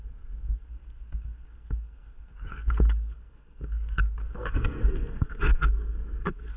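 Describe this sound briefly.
Blizzard wind buffeting the camera's microphone in a heavy low rumble, with scattered knocks and rustles.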